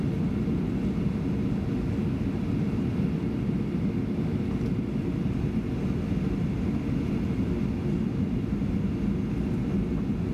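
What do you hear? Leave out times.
Steady cabin noise inside a Boeing 737-800 on approach to landing: a constant low rush of airflow and the CFM56-7B jet engines, heard from a window seat over the wing.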